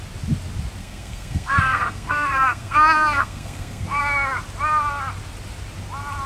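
A crow cawing in a rhythmic series, seven caws about half a second apart, grouped three, then two, then two, starting about one and a half seconds in.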